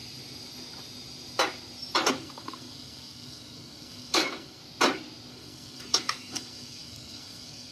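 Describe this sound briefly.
QMR2-40 manual lever-operated brick press: sharp metal clanks and knocks at uneven intervals, some in quick pairs, as the steel lever, lid and mould are worked, over a steady background hum.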